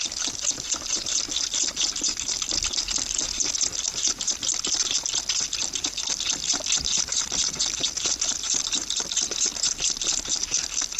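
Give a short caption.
Two goat kids sucking milk from bottle teats.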